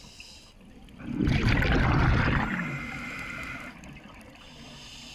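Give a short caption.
Scuba diver breathing through a regulator underwater.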